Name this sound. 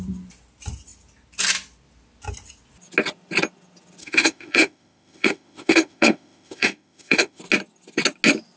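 knife chopping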